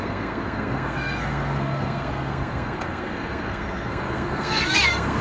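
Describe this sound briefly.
Feral cats meowing over a steady background of urban traffic noise.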